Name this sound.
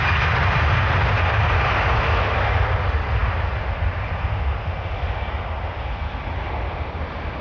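jet engine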